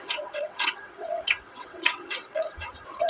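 A person chewing crunchy fried onion pakodas with the mouth closed: a crisp crunch roughly twice a second, with two low thumps about two and a half seconds in.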